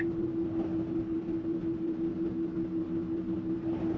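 Steady electric hum inside a Tesla as it slowly reverses itself into a diagonal parking space under auto park, with one short high beep just after the start.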